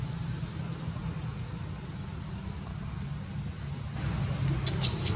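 A steady low rumble, then about five short, high-pitched squeaks in quick succession a little over four and a half seconds in.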